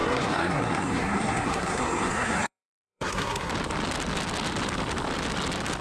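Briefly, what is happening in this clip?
Steady rush of wind on the microphone and road noise from riding along.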